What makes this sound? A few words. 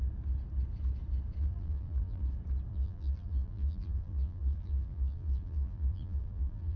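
puppy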